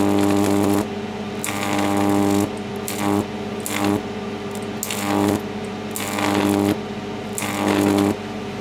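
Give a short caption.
Large 8 kV, 375 mA neon sign transformer, run at full power with its current-limiting shunt removed, drawing a long high-voltage arc that gives a loud mains buzz. The arc breaks and re-strikes about a dozen times, the buzz dropping out briefly and coming straight back each time.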